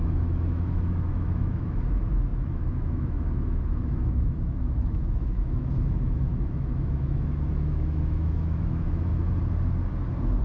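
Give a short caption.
Mazda ND Roadster's four-cylinder engine pulling on a twisty climb, heard from the open cockpit with tyre and wind noise. The engine note rises and falls with the throttle.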